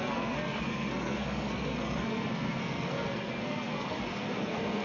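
Model freight train of covered hopper cars rolling steadily along the layout track, mixed with the background chatter of voices.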